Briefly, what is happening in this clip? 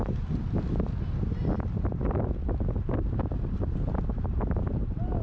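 Wind buffeting the microphone of a bike-mounted camera on a moving road bike: a loud, steady, deep rumble with many small ticks and knocks through it.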